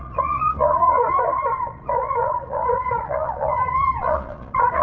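Deer-hunting hounds baying and howling, drawn-out calls overlapping one another, with brief breaks about two seconds in and near the end.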